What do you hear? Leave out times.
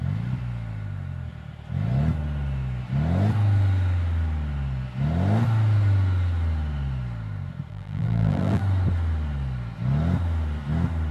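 Mercedes-Benz W207 E250 CGI's turbocharged four-cylinder engine revved repeatedly at standstill through an MEC Design 'Sound Version Daytona' exhaust. About a dozen quick blips, each rising sharply in pitch and falling back slowly to idle.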